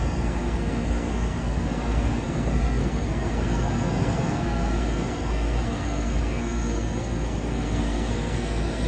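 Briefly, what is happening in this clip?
Heavy rotator tow truck's diesel engine running steadily.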